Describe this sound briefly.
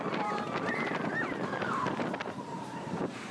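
Mine-train roller coaster running along its track: a steady rattle and rush of wind on the microphone.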